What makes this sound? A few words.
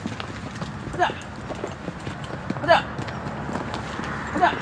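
human voice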